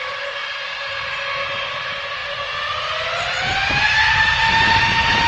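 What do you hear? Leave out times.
easyJet Airbus airliner's jet engines spooling up to takeoff power.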